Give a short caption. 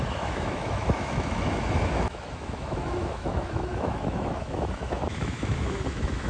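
Vehicle running along a city street: a steady engine and road rumble with wind and traffic noise.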